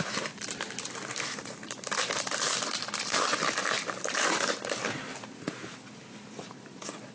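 A trading-card pack wrapper being torn open and crinkled by hand, a dense crackling that is strongest from about two to five seconds in and then dies down to light handling.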